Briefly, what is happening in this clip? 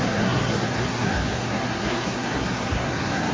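Hydraulic tube bender's pump motor running with a steady drone while steel tube is bent.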